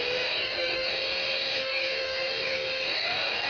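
Power drill/driver spinning a suction-cup valve-lapping tool against a new valve in an aluminium cylinder head, lapping the valve into its seat. The motor whine rises as it spins up, holds steady, then steps up to a higher pitch about three seconds in.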